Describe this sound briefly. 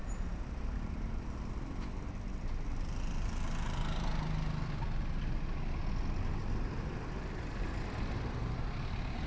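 Steady low rumble of wind and road vibration on the microphone of a bike-mounted camera riding along a street.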